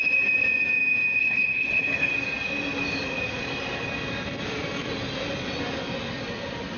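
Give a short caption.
Freight train's container flatcars rolling past with a steady rumble and clatter of wheels on rail.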